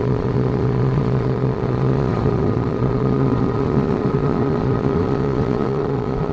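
Honda CBR1100XX Blackbird's inline-four engine at a steady cruise, an even, unchanging engine note under wind and road noise.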